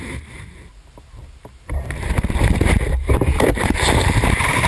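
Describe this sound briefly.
Steady hiss and scrape of a 210 cm hardboot alpine snowboard's edge carving through snow, mixed with wind rushing over the camera's microphone.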